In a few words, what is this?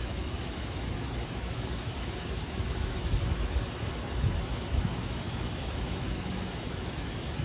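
cricket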